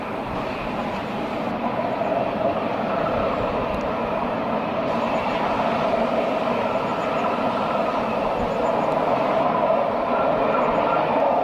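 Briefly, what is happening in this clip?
Rhaetian Railway electric passenger train running over the viaduct, a steady rumble that grows gradually louder as it approaches.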